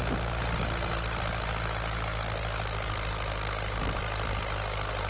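Tractor engine running steadily under load as it pulls a harrow filled with soil through ploughed ground.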